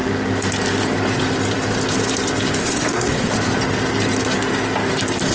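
Tanning mitt rubbing over bare skin as fake tan is spread: a faint, soft swishing with many small crackly ticks.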